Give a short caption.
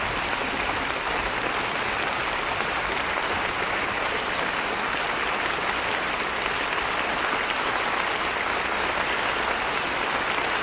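Concert audience applauding steadily: dense, even clapping with no breaks.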